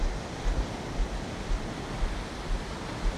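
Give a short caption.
Surf breaking and washing up a sandy beach, a steady rush of water.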